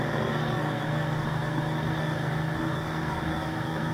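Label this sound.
motorcycle engine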